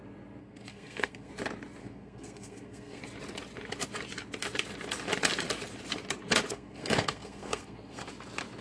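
A folded paper instruction sheet being unfolded and handled: irregular crackles and rustles, busiest in the middle.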